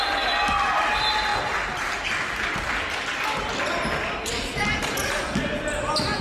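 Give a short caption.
Live game sound in an indoor basketball gym: a ball bouncing on the hardwood court amid the voices of players and spectators echoing around the hall, with short breaks where the sound drops out.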